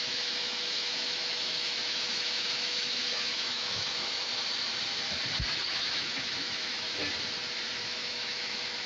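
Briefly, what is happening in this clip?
Washed raw prawns sizzling steadily in a kadai of onion-tomato masala.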